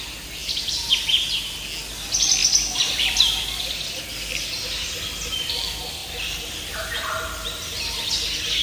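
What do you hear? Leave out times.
Several songbirds singing and chirping together.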